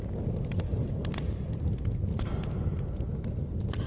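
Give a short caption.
Wood campfire burning with a steady low rumble and irregular sharp crackling pops from the logs.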